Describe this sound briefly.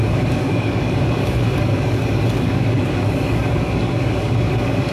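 Steady low kitchen hum over a pot of pork belly broth at the boil while foam is skimmed off with a slotted spoon, with a few light clicks from the spoon.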